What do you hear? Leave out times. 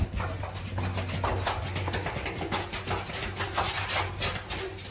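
Footsteps of several people walking on the gritty concrete floor of a bunker tunnel, a quick, irregular patter of scuffs and steps that echo off the concrete walls.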